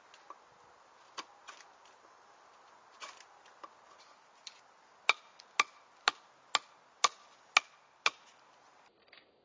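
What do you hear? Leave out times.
Full-tang Finnish Jääkäripuukko knife chopping into a stick laid on a tree stump.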